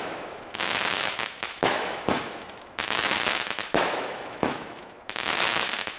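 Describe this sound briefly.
Weco The New Beastmaster firework cake firing shot after shot.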